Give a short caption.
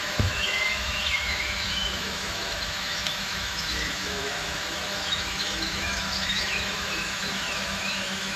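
Songbirds chirping over a steady low hum and a background hiss.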